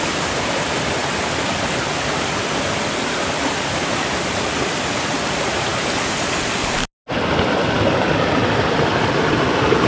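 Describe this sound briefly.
Steady rush of a small rocky stream tumbling over stones.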